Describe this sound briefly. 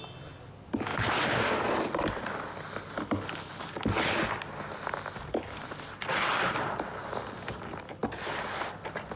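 Dry sand-cement chunks being crushed and crumbled by hand.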